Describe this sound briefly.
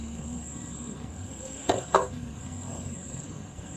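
Aluminium pots and plates being scrubbed and handled.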